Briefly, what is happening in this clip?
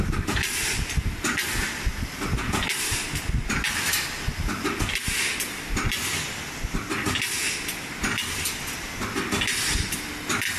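Hydraulic tube-punching machine at work on steel tube.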